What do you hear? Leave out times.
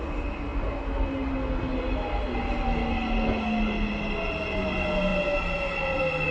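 Marmaray electric commuter train pulling into the platform and braking: the whine of its electric traction drive falls slowly in pitch over the rumble of the wheels, growing louder as it draws in.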